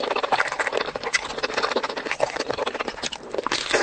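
Close-miked chewing of spicy seafood boil: a steady run of quick, irregular wet smacks and mouth clicks.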